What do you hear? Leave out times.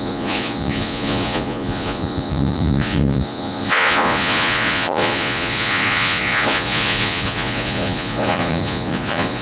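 High, steady insect trill.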